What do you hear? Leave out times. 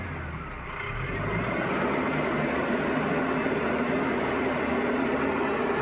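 Mahindra EarthMaster SX backhoe loader's diesel engine running as the machine drives through shallow river water, its rear wheels churning up splashing spray.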